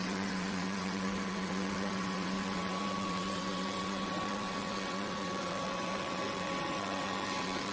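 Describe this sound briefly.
Steady electrical hum from a CNC lathe's electrical cabinet: a low tone with a fainter higher whine and a fan-like hiss.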